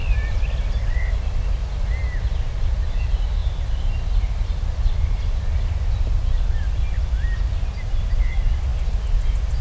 14:00 Berlin, Buch, Mittelbruch / Torfstich 1